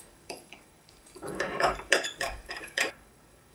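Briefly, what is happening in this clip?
Steel knife and fork clinking and scraping against a ceramic plate while cutting a portion of lasagna.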